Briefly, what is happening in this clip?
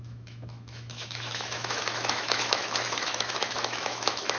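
Audience applauding after a piano performance.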